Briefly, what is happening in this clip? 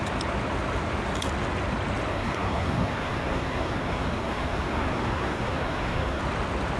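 Steady rushing of water along the shore.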